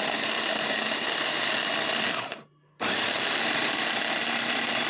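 Electric chopper grinding roasted sesame seeds with pistachios, run in two pulses: the motor and blade run for about two and a half seconds, stop briefly, then run again for about three and a half seconds.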